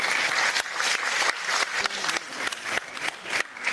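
Opera-house audience applauding: a dense clatter of many hands clapping at once.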